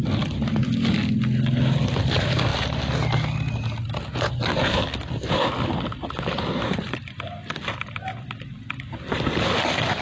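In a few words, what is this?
motor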